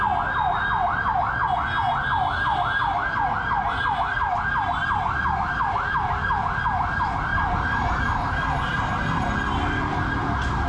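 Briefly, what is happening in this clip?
A siren sounding a fast yelp.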